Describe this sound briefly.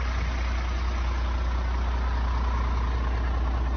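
MAN TGX 18.470 tractor unit's 12.4-litre straight-six diesel idling steadily.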